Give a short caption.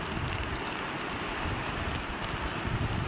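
Steady rushing of a muddy flash-flood torrent, a loud even noise without distinct events.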